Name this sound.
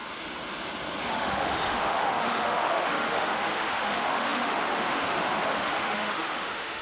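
train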